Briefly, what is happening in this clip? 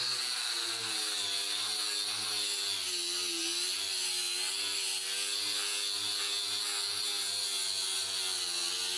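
Electric angle grinder with a sanding disc running continuously against a wooden tabletop: a steady motor whine over the hiss of the disc abrading the wood. The pitch wavers and dips now and then as the disc bites.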